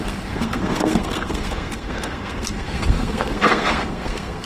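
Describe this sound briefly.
Scott Genius 950 full-suspension mountain bike ridden on a rough dirt trail: a steady rumble of tyres on dirt with frequent sharp knocks and rattles from the bike over bumps.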